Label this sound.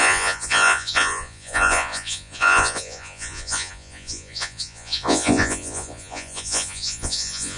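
cooking utensils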